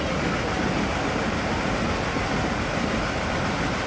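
A vehicle engine idling steadily, a constant low rumble with hiss, with no revving or change in speed.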